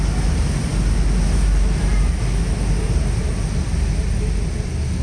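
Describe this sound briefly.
River tour boat under way.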